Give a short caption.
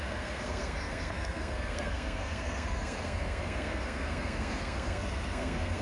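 Low steady rumble of an express train hauled by a WAP-7 electric locomotive approaching from far off, growing slowly louder.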